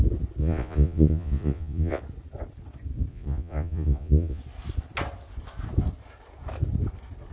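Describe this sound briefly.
Wet laundry being handled and hung on a line: cloth rustling and flapping, with irregular gusts of wind buffeting the microphone.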